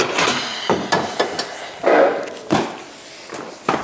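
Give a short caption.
Panels being handled and pulled off a Polaris RZR UTV: scattered knocks, clatters and rustling of plastic and metal.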